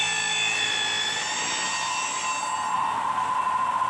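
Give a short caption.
Milling machine running with a steady whine.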